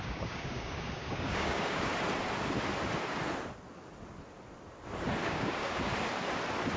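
Sea waves breaking and washing over coastal rocks. The surge drops away briefly about three and a half seconds in, then swells back.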